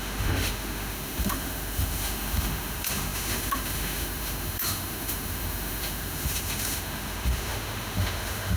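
Steady low hum of a locomotive cab's equipment, with scattered sharp clicks of cab push-buttons and switches being pressed, about seven in all, the sharpest about four and a half seconds in.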